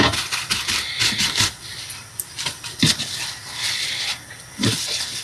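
Kitchen paper rustling and crinkling as raw fish fillets are patted dry on a wooden chopping board, with a few sharp knocks: two loud ones right at the start, then single ones about two and a half and four and a half seconds in.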